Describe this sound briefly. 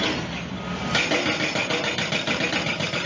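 Heavy quarry machinery running.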